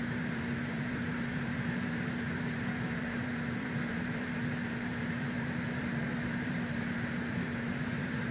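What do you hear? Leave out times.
Steady machine hum with one constant low tone over an even hiss, unchanging throughout.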